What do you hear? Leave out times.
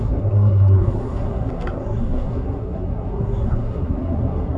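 MAN NG 312 articulated bus running.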